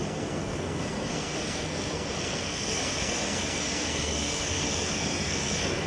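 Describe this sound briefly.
Loud, steady mechanical noise of a building construction site among steel rebar cages.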